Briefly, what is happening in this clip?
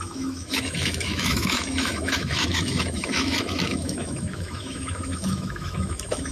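Thick chicken curry with potatoes bubbling at a simmer in a metal kadai over a wood fire, in its last minute or so of cooking, with scattered crackles from the burning wood.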